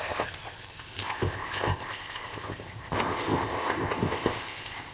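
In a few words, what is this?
water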